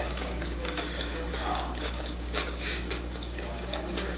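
A person chewing a mouthful of food with the mouth closed: faint, scattered mouth clicks over a steady low hum.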